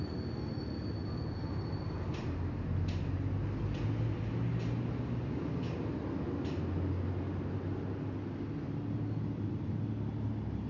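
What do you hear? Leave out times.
Road traffic: motor vehicle engines running and passing close by, heard as a steady low rumble.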